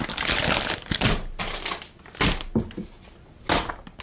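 Crinkling of plastic Soylent powder pouches being handled and shifted around, with three sharp louder impacts a little over a second apart as pouches are set down.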